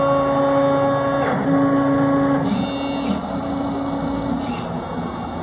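ST Robotics R12 robot arm's stepper motors whining as the arm runs its calibration, driving its joints in turn. The steady whine jumps in pitch several times as one movement ends and the next begins.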